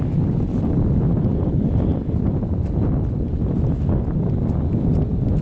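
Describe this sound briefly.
Wind buffeting the microphone: a loud, gusty low rumble that rises and falls in waves.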